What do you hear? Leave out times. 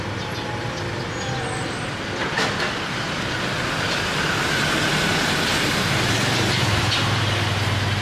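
A heavy motor vehicle passing close by in street traffic.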